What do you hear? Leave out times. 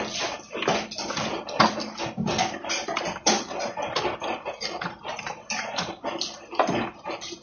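Water sloshing and splashing inside a toy Miele washing machine's drum as it tumbles socks during the first rinse, in irregular swishes.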